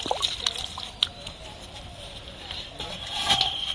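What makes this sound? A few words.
fish splashing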